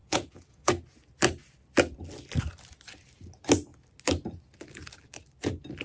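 Hands pressing and kneading a thick mass of slime in a glass bowl: a run of sharp pops, about two a second, as trapped air bursts out, with softer wet crackling between them.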